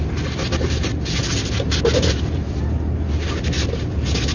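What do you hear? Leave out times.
Sandpaper rubbing over a Chinese juniper wood vase mounted on a wood lathe: a continuous scratchy rasp that swells and eases in uneven strokes, over a steady low hum.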